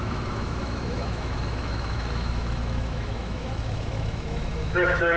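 Outdoor background ambience: a steady low rumble with a faint thin high tone over it, and a person's voice starting about five seconds in.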